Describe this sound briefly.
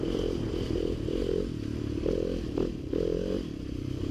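Yamaha dirt bike engine running hard, the throttle opening and closing constantly, with knocks and rattles from the bike over rough ground.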